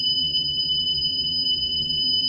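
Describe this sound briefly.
Honeywell Lyric alarm panel's siren sounding a steady, high-pitched alarm tone for an alarm on the front door zone.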